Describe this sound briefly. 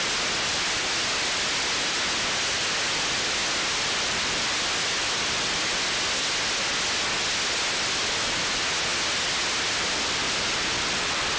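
Loud, steady hiss of radio static with no motor or wind sound in it, typical of the audio channel of an analog FPV video receiver recording on a DVR.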